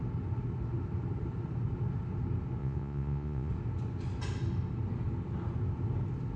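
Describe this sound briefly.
Steady low machine hum from shop equipment running.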